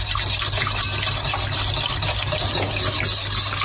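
Wire balloon whisk scraping round the bottom and sides of an enamelled pot while whisking cream: a rapid, continuous run of soft scratchy strokes.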